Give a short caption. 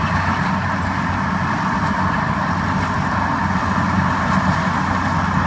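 Cat D6H LGP bulldozer's six-cylinder diesel engine running, growing steadily louder as the machine approaches.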